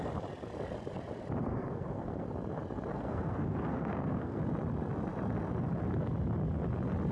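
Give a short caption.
Quad bike engine running while it is ridden, mixed with wind noise on the microphone.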